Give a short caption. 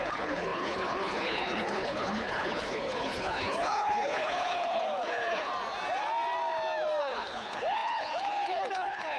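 Tournament crowd: many voices talking and shouting at once.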